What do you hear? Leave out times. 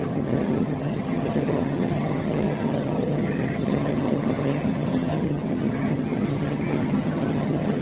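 Indian Railways passenger train running along the track, heard from an open window of the coach: a steady rumble of wheels on rails, with a steady low hum.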